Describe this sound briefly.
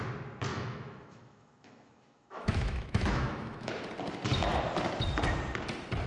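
Basketball thudding and bouncing on a hard hall floor.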